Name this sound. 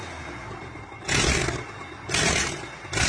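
diesel engine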